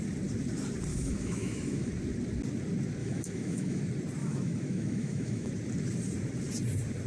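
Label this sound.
water pouring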